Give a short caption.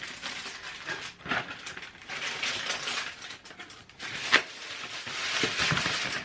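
A cardboard box of frozen breaded sticks and its plastic inner wrap being opened and torn, crinkling and crackling with sharp clicks.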